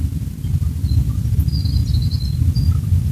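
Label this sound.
bird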